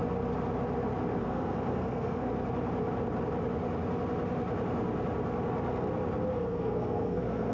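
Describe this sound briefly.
Case IH Puma 240 tractor's six-cylinder diesel engine running steadily under load while pulling a plough.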